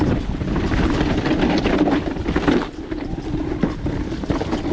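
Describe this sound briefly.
Electric mountain bike being ridden on a rough trail: continuous tyre rumble with frequent rattles and knocks from the bike, and wind buffeting the camera microphone.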